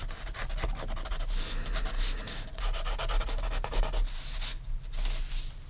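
Felt-tip pen scratching across the paper of an art journal page in runs of short strokes with brief pauses, over a steady low hum.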